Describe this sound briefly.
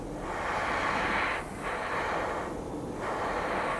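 Airbrush spraying paint: a steady hiss of air that dips briefly several times as the spraying pauses.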